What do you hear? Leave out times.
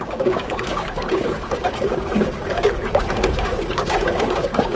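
Small waves of lake water lapping and splashing against a wooden boat pier, an irregular, continuous trickle of little slaps and gurgles.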